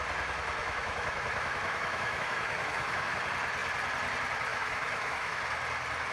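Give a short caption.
A few clicks.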